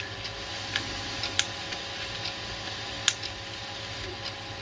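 Small, sharp clicks and taps of fingers handling a plastic-and-metal H0 model railway wagon underframe, with the sharpest click about three seconds in, over a faint steady hum.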